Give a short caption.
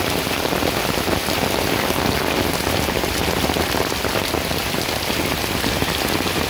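Heavy downpour: a steady, dense hiss of rain falling on foliage and a concrete path.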